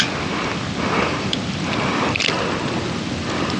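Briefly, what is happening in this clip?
River water sloshing and splashing in irregular bursts.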